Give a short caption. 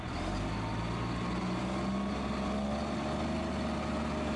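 Large farm tractor diesel engines running steadily, a Claas Xerion 3800 among them.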